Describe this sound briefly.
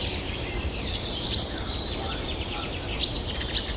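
Wild songbirds singing and chirping in repeated bursts of short notes and trills, over a faint steady background hum of the outdoors.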